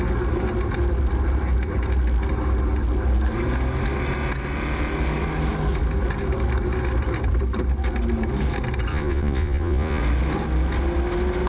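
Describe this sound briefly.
XY 1100R 4x4 buggy's engine heard onboard while racing over a gravel track, its revs rising and falling. A heavy low rumble runs under it throughout.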